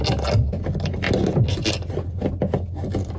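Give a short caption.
Hands working a Rosen sun visor mount and its bolts against the cabin ceiling.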